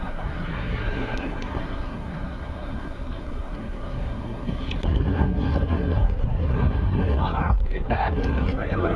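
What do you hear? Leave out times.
Road noise inside a moving car.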